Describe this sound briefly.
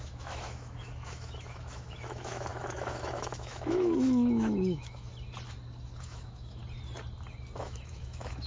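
Footsteps crunching and rustling through dry fallen leaves in a steady walking rhythm.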